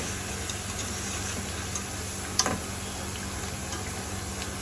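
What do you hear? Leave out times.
Hot oil sizzling and bubbling in an iron karahi as pakoras deep-fry and are scooped out with a wire-mesh skimmer.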